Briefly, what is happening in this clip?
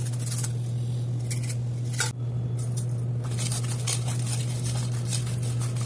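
Hands rubbing and turning raw pieces of avoli (pomfret) in water in a steel bowl: wet squishing, light splashes and small clicks of fish against metal.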